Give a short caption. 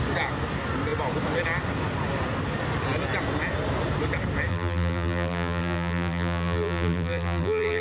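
Steady roadside traffic noise, a continuous low rumble of passing vehicles, with indistinct voices talking over it.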